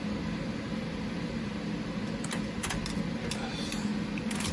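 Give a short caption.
Ignition key of a Ford Ranger being cycled to prime the fuel pump.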